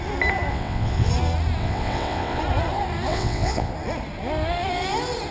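Small two-stroke glow engines of 1/8-scale nitro RC buggies racing, their buzzing pitch rising and falling with the throttle. A sharp click sounds about half a second in.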